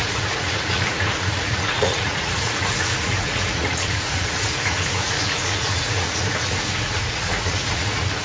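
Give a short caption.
Flour-coated chicken pieces deep-frying in hot oil in a kadai, a steady sizzle full of small crackles and pops.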